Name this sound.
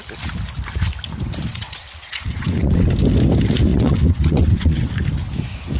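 footsteps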